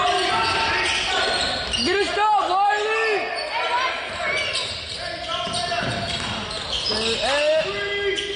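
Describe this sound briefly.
Basketball game sounds in an echoing gym: a ball dribbled on the hardwood floor, short squeaks from sneakers, and players and spectators calling out.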